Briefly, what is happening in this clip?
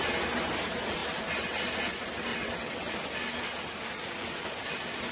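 MIG welding arc running continuously as a bead is laid, an even hiss, powered by a Multipro MIG-MAG 350H welding machine.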